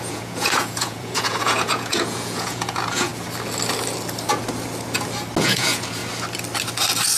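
Sheet of paper being handled and smoothed over a surface grinder's magnetic chuck: faint rustling and scraping with a few light clicks and taps. Near the end a scratchy hiss begins as a utility knife starts slicing the paper.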